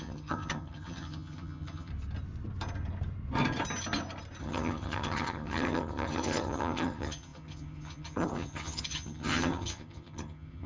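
Steel tie-down chain rattling and clinking as it is pulled by hand and hooked, with quick ratcheting clicks from the chain hardware. It grows quieter near the end.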